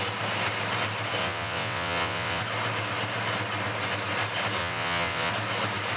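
1966 Dodge Dart GT's 360 V8, bored out to 408, idling steadily, running rough enough to shake the car.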